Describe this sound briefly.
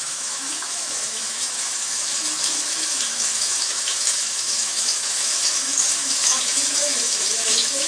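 Chopped green onions and coriander frying in oil in a large aluminium pot.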